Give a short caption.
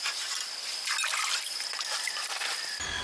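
A steady high insect drone over quiet outdoor ambience.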